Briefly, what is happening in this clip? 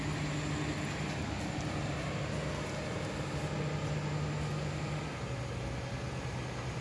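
2009 John Deere 8230 tractor's six-cylinder diesel engine running steadily as the tractor is driven.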